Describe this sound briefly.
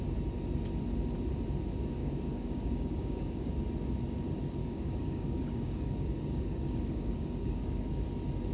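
Inside an airliner cabin in flight: a steady low rumble of the engines and rushing air, with a thin steady whine above it.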